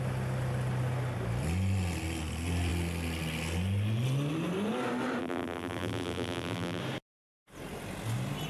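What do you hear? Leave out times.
Ferrari 458 Italia's 4.5-litre V8 through a decatted IPE (Innotech) exhaust, idling steadily.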